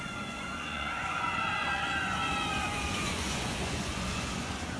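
A roller coaster train rolling along its track: a whine of several tones that slides slowly down in pitch over a low rumble, which grows louder toward the end.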